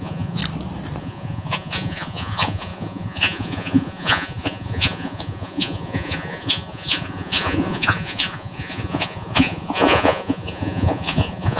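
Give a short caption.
Close-miked chewing of a person eating rice, dal and vegetables by hand: a continual run of short, sharp mouth clicks and crunches.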